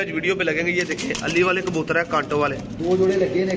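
Domestic fancy pigeons cooing close by, several warbling coos following and overlapping one another.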